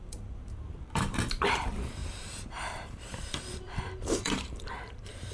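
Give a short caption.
Close-up eating sounds: chewing and breathy mouth noises while eating instant noodles.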